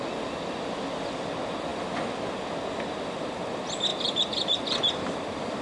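Water rushing steadily down a concrete dam spillway. About three and a half seconds in, a bird calls a quick run of about six short high notes.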